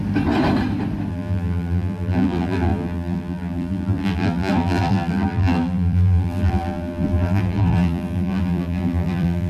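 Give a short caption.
Komatsu hydraulic excavator's diesel engine running steadily, with repeated clanks and rough scraping as its steel bucket strikes and grinds against rock.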